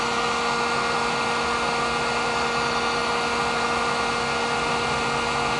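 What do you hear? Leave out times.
Electric dual-temperature heat gun running steadily: its fan blows hot air with a constant motor hum while it shrinks heat-shrink butt connectors on wiring.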